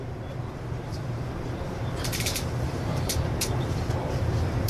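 Shinkansen platform ambience: a steady low hum and rumble that grows gradually louder, with a short run of sharp clicks a little after two seconds in and a few single clicks after it.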